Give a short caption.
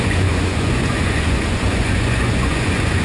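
Muffled underwater sound picked up through a GoPro's waterproof housing on a jig: a low steady rumble with faint hiss and a few faint ticks.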